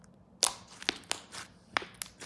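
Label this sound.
slime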